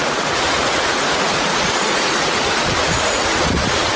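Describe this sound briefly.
Shallow river water rushing steadily over rocks and boulders.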